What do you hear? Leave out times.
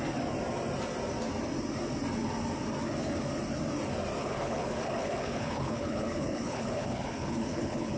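Handheld torch flame running with a steady roar as it is passed over wet acrylic paint to raise small cells.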